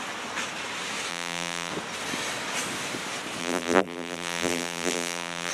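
Freight train rolling by: steady rail noise with wind on the microphone, and a few sharp clanks from the cars a little past three and a half seconds in and again about a second later, the first the loudest.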